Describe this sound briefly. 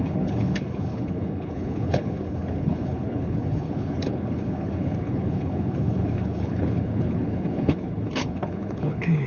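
A car driving slowly, with a steady low engine and road noise heard from inside the cabin.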